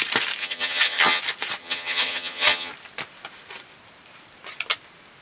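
Bubble-wrap pouch being pulled and torn open by hand: crinkling and tearing with several sharp, louder crackles. The sound dies down after about three seconds, with a couple of faint clicks near the end.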